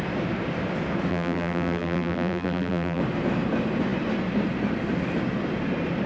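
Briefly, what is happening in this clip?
BNSF freight train rolling past, its steel wheels running steadily on the rails.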